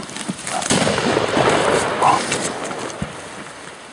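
A single gunshot from a hunting gun about a second in, followed by a couple of seconds of loud, rough rustling and crashing as a charging wild boar bursts through low scrub.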